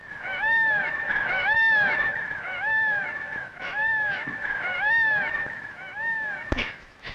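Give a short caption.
Birds calling.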